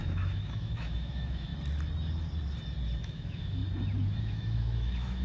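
Dogs play-fighting, with low growling that comes and goes and is strongest near the end.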